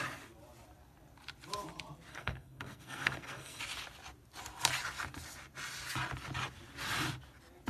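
Hands handling a homemade electric detonator box, its cord and alligator clips on a tabletop: a series of short rubbing noises with a few sharp clicks.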